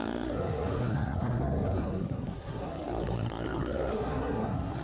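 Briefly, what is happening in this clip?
Radio-controlled 3D aerobatic model plane flying overhead, its motor and propeller whine sweeping up and down in pitch as the throttle changes and it passes, over a low rumble.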